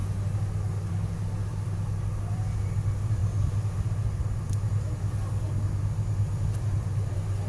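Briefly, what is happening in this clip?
A steady low hum runs underneath, with a few faint, short clicks of metal tweezers working on a phone's circuit board and parts.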